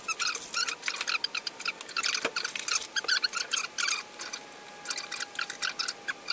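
Plastic wrapping and shiny basket filler crinkling and rustling as gift items are packed into a plastic basket: a dense run of quick, irregular crackles.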